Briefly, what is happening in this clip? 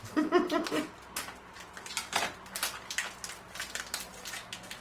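A bag of semolina being cut and torn open: irregular crinkling and rustling of the packaging with many sharp little clicks throughout.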